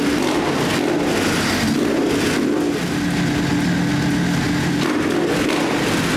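Triumph Scrambler's parallel-twin engine running at a steady idle after a fresh oil and filter change, circulating the new oil before the level is checked on the sight glass.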